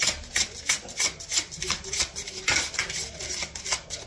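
A deck of oracle cards being shuffled hand to hand, with a soft flick of cards about three times a second.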